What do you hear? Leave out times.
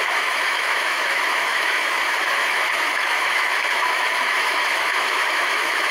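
Steady rain falling: an even hiss with scattered sharp drop ticks.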